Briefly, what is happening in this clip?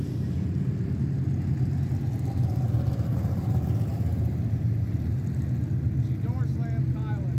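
Dirt-track stock car engines running loud as the cars race around the oval, a steady drone that swells and fades as cars pass.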